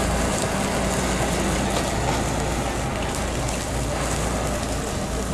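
Lamb sizzling on a hot grill, a steady crackling hiss, with a single small click about five seconds in.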